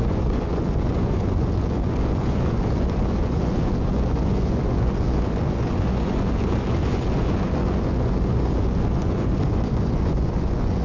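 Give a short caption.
Steady rush of wind and road noise from a Hero XPulse 200 motorcycle riding at speed, the wind buffeting the microphone.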